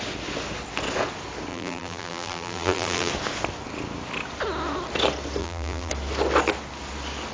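A kitten purring close up, the purr swelling deeper and stronger about halfway through, with brushing and rustling as its fur and the canvas jacket rub against the microphone.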